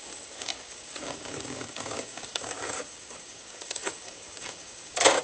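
Cardboard microwave box being pulled open by hand: flaps rustling and scraping, a few small clicks, and one loud sharp snap near the end.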